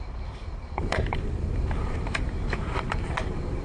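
An airsoft rifle fires one sharp shot about a second in, aimed at an opposing player. It is followed by several lighter sharp clicks spread over the next few seconds.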